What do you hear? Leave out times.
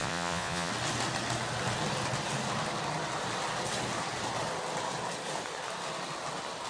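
Marx 333 toy steam locomotive running slowly at low voltage and pulling a string of cars on floor track, a steady quiet whir of its motor and rolling wheels.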